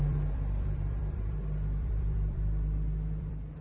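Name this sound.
truck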